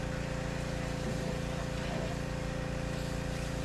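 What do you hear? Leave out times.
Pressure washer running: a steady motor drone under the hiss of the high-pressure spray on the truck.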